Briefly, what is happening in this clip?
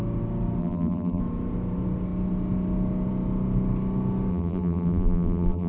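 Car engine heard from inside the cabin while driving, running at a steady note.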